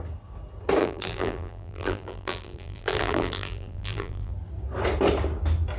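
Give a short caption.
Plastic and metal parts of a photocopier unit being handled and pried apart: irregular clicks, knocks and short rattling clatters.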